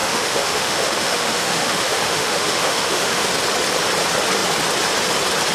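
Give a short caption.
Steady rush of running water, slowly growing louder, with a faint thin high tone held above it.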